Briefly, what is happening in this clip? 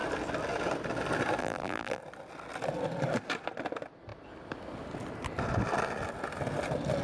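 Skateboard wheels rolling on rough concrete in several passes, with a few sharp clacks of the board between them.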